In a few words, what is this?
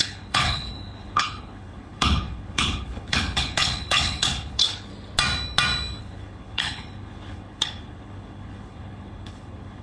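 hammer on anvil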